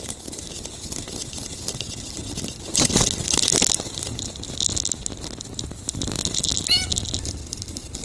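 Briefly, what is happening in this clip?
Bicycle rattling over the road as heard through a handlebar-mounted camera, with a steady hiss of wind and tyre noise and many small knocks.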